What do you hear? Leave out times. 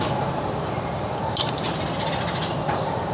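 Steel C-clamp being screwed down slowly against an old brake pad to push the brake caliper piston back into its bore: faint creaks and squeaks from the clamp.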